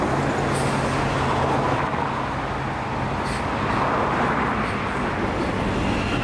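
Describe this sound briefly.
Busy city-street traffic, with city buses and cars driving past close by: steady engine hum and tyre rush.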